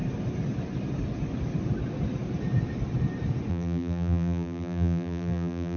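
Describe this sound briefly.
Steady drive noise of a vehicle cruising on a wet highway, heard from inside the cab: an even low rumble of engine and tyres with a faint steady hum.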